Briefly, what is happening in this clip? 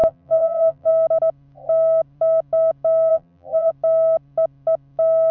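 Morse code on a ham radio transceiver in CW mode: a single mid-pitched tone keyed on and off in dots and dashes at hand-sent speed, with short pauses between words. A faint steady low hum runs underneath.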